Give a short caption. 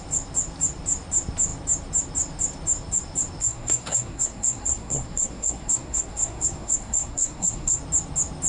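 Tambo cricket (Modicogryllus siamensis), a small field cricket, singing.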